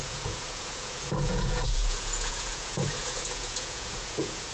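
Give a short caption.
Common pigeons moving about close to the microphone: scattered light taps and scuffs of feet and beaks at irregular intervals.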